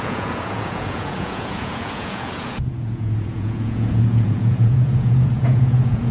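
A steady rushing outdoor noise. About three seconds in it cuts abruptly to a steady, louder low mechanical hum with a deep drone.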